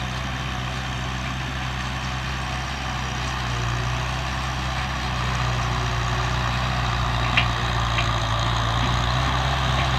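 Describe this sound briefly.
Farm tractor engine running steadily while working a field, growing steadily louder as the tractor approaches.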